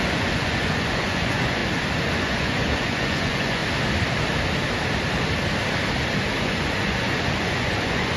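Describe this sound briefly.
Heavy rain pouring steadily, a dense, even hiss.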